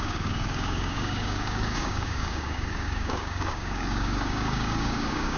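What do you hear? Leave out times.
Motorcycle riding along a street, its engine and the road and wind noise making a steady low rumble.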